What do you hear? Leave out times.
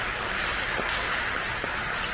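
Audience applauding.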